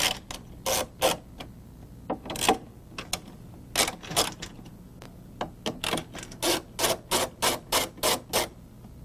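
Screwdriver working the mounting screws of a sliding roof panel: a string of short scraping clicks, irregular at first, then about three a second for a few seconds before two faint last ones.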